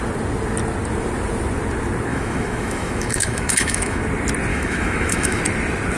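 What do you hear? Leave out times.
Steady low background hiss with a few small sharp clicks.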